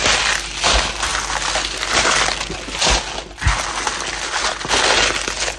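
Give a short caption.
Small plastic packets of diamond-painting drills crinkling and rustling irregularly as hands rummage through and shift them around.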